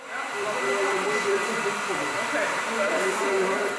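Steady rushing background noise with a faint murmur of distant voices: the ambience of a room with people talking.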